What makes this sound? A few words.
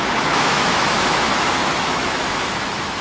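ship's wake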